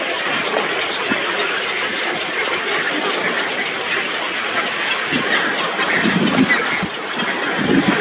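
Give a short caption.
A nesting colony of large waterbirds: many birds calling at once in a dense, steady din.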